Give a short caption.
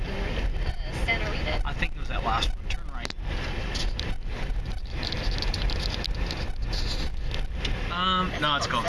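Car cabin noise while driving: a steady low rumble of engine and road.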